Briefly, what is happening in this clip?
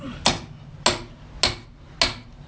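Hammer beating on a steel drift to drive a pin out of a Kubota backhoe.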